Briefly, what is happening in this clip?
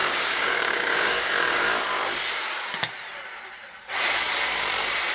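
Vevor electric demolition hammer in hammer-only mode with a flat chisel, at full speed, chipping render off a stone wall.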